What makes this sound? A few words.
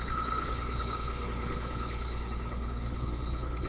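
boat engine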